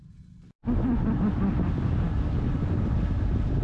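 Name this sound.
wind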